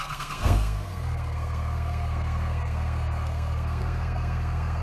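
1999 Dodge 3500's 5.9 Cummins turbo-diesel (VP44-pumped 24-valve) being started: the starter cranks briefly, the engine fires with a loud burst about a second in, then settles into a steady idle. This is the first start after the fuel system was primed by the new lift pump.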